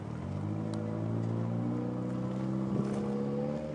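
A motor vehicle engine running, swelling up in the first second and then holding steady with its pitch rising slightly.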